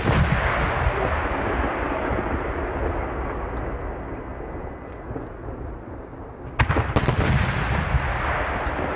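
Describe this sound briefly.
Aerial fireworks shells bursting.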